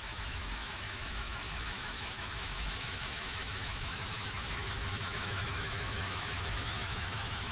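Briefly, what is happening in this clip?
GE C30-EMP diesel-electric locomotives' 12-cylinder engines idling with a deep, steady rumble.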